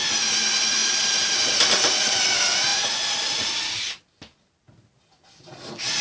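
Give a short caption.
Handheld cordless drill boring a row of holes through a wooden board. It runs in stop-start bursts.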